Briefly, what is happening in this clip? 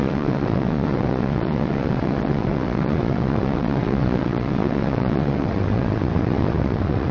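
Honda Shadow VT700C's V-twin engine running on the road.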